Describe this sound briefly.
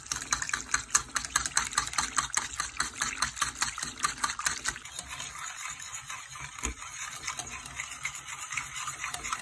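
Wire whisk stirring soup in an aluminium pot.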